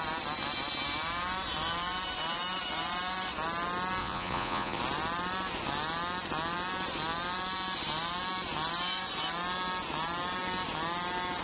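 A large homemade engine-driven circular saw rips a wooden plank lengthwise over a steady engine drone. The blade's whine drops in pitch over and over, roughly every three-quarters of a second, as it cuts.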